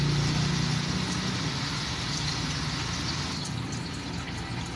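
Pot of water on the boil on a stove, a steady bubbling hiss.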